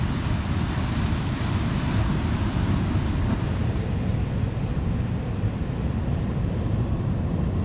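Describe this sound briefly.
Surf breaking and washing up onto a boulder beach, with wind rumbling on the microphone: a steady wash of noise whose tone shifts abruptly a few times.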